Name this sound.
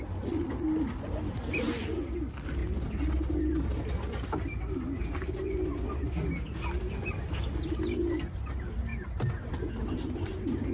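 birds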